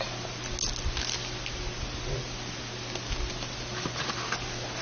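A small glass vial of micro marbles is handled and set down: a few light clicks and taps about a second in, then sparse faint ticks.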